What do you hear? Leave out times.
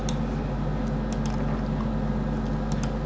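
Scattered clicks of a computer keyboard and mouse, about ten in all.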